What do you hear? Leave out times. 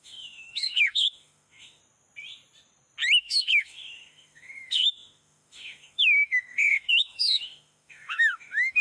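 Black-breasted oriental magpie-robin (kacer dada hitam) singing.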